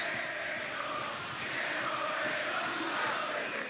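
Stadium crowd of football supporters chanting together, a steady loud mass of voices with no single voice standing out.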